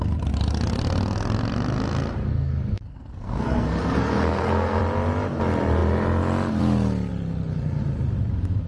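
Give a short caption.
Stroked 110-cubic-inch Harley-Davidson Evolution V-twin on a 1998 AMS custom chopper, running through a Kesstech exhaust.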